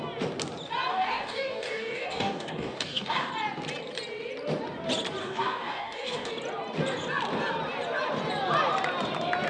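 A basketball being dribbled on a hardwood gym floor, with many short bounces and sneakers squeaking on the court as the players cut and move.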